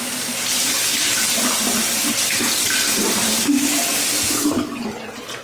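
Bathroom sink tap running while water is splashed onto the face to rinse off face wash. The running water stops about four and a half seconds in.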